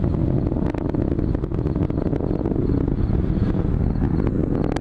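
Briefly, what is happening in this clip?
Atlas V rocket in ascent, its RD-180 engine and solid rocket boosters making a deep, steady rumble laced with sharp crackling.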